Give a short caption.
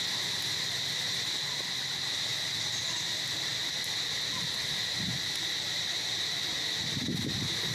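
Steady, high-pitched drone of insects in the surrounding forest.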